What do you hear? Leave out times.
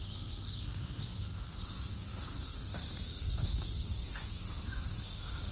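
Crows cawing several times over a steady, high-pitched insect drone.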